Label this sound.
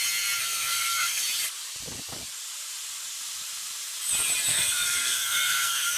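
angle grinder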